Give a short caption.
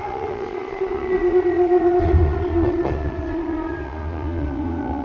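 Seibu 2000 series electric train running, its traction motors whining in several tones that fall steadily in pitch as the train slows, over the low rumble of the car.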